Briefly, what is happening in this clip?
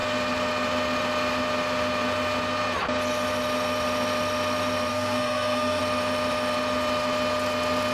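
Metal lathe running steadily with a four-jaw chuck spinning, giving a steady whine, while a boring bar cuts an offset bore in a Delrin part.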